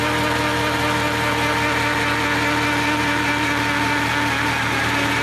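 Riding lawn mower engine running at a steady speed.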